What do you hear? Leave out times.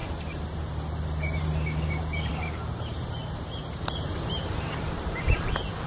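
Outdoor ambience with birds chirping.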